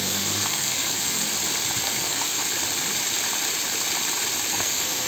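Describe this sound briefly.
Waterfall: water pouring down a rock face in thin streams and splashing onto the rocks below, a steady even hiss.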